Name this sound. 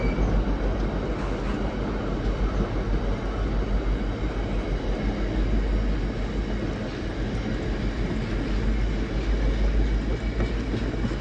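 freight train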